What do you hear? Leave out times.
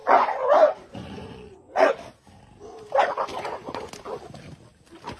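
A pit bull–type dog barking at a cobra: loud barks in quick runs, over and over, with short pauses between the runs.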